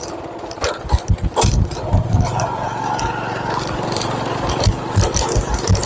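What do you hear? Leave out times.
Motorcycle engine running at low speed over a rough, potholed lane. Irregular low thumps and sharp knocks and rattles come from the jolting over bumps.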